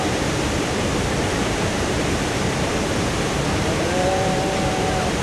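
Large waterfall plunging into its pool: a steady, loud rush of falling water. A brief voice is heard faintly through it about three and a half seconds in.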